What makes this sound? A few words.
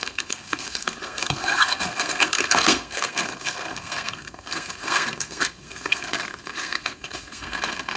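plastic bag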